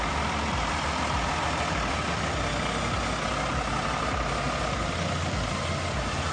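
Diesel engine of a large intercity coach bus running steadily as the bus pulls slowly away, a constant low rumble.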